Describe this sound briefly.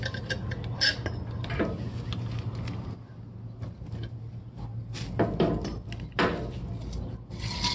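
C-clamp screw being turned by its T-handle, pressing a U-joint bearing cup out of a PTO shaft yoke.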